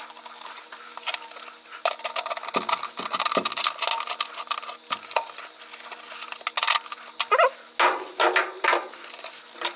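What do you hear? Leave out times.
Hands fitting a rubber coupling and metal worm-gear hose clamps onto a furnace vent pipe and tightening the clamps with a screwdriver: scattered clicks, scrapes and rustling at irregular intervals.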